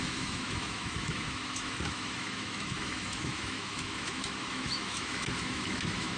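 Light clicks and rustles of fingers handling the wiring, ribbon cables and plastic connectors inside an opened PAT tester's case, a few separate ticks over several seconds, against a steady low background hum.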